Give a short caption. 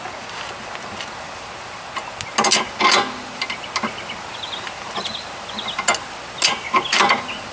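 Adjustable wrench clicking against a nut and threaded rod as it is set back on and turned a stroke at a time, tightening a homemade bushing press to draw a new bushing the last bit into a trailing arm.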